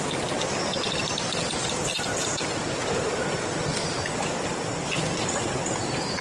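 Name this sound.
outdoor ambience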